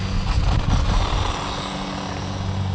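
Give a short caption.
Altair Bravo 1/16 RC monster truck's brushed electric motor and drivetrain running at full throttle on a 3S LiPo.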